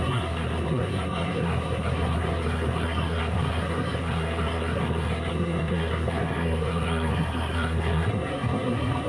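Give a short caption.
Diesel engine of a Hyundai Robex 300LC hydraulic excavator running steadily while the machine works its bucket.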